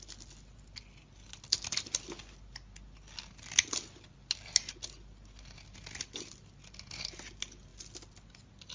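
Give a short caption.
A snap-off utility knife blade shaving and slicing dry bar soap, in crisp crackling, scraping strokes with many sharp clicks.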